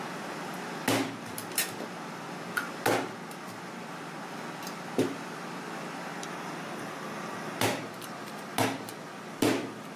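Kitchen knife chopping down through skinned sea snake meat onto a cutting board: single sharp knocks at uneven intervals of one to two seconds, then a quick run of lighter taps near the end.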